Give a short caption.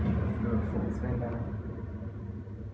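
Imasu ceiling-mounted centrifugal bathroom exhaust fan spinning down after being switched off, its low hum and rush of air fading away steadily.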